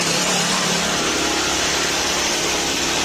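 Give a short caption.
Small engine of a ChinaPed motorized bike running steadily at a constant speed, turning a DIY alternator that lights the bike's LED lamps.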